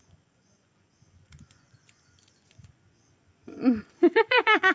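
A farm animal calling: one short note, then a rapid pulsing bleat of about half a dozen quick arching pulses, loud and about a second long, starting near the end.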